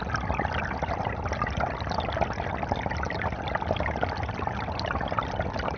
Walking Holme Stream
Stereo hydrophone recording of a small stream below Holme Moss summit.
Kirklees, UK, April 2011